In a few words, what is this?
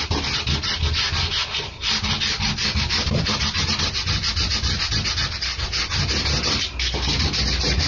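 charcoal drawing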